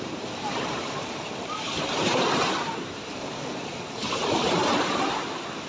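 Small waves breaking and washing up a sandy beach, with two louder surges of surf, about halfway through and near the end.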